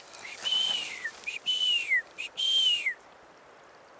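A person whistling three short notes, each with a brief lead-in, held high and then sliding down, with an audible breathy hiss.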